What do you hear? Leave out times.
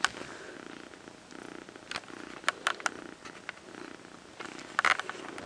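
Kitten purring close up, a steady rhythmic purr that swells and fades with each breath.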